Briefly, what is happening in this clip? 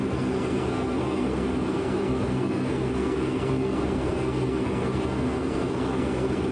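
Cabin drone of a De Havilland Canada Dash 8 Q400's twin Pratt & Whitney PW150A turboprops and propellers while the aircraft taxis: a steady hum of several low tones over a rushing noise.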